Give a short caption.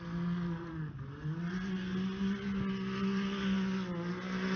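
Off-road buggy engine revving as it is driven hard around a dirt course, its pitch climbing, holding steady and dropping again over and over.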